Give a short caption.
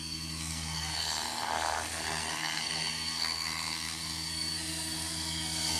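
Align T-Rex radio-controlled helicopter in fast aerobatic flight: a continuous high whine over a deeper rotor drone.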